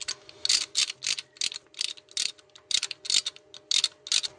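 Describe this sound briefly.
A 3/8-inch ratchet clicking in irregular runs as its handle is swung back and forth, turning a 19 mm deep socket on an extension to unscrew an engine coolant temperature sensor.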